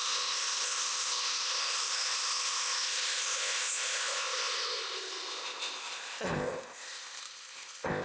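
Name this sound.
angle grinder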